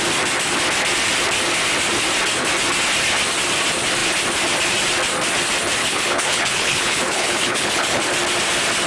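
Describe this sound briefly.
Drums beaten hard with sticks, a continuous loud din of sharp cracking beats that overloads the recording.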